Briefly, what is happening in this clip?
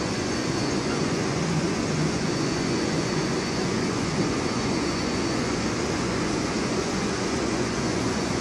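R142A subway train standing in the station with its doors open: a steady hum and hiss from its air-conditioning and onboard equipment, with a faint high whine over it for most of the time.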